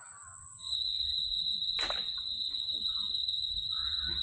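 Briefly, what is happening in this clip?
Steady high-pitched insect shrilling.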